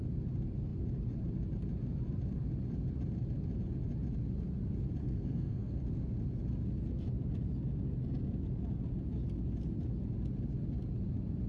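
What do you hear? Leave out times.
Steady roar of an Airbus A330-300's engines and airflow heard inside the passenger cabin during the descent, a low, even rumble that does not change.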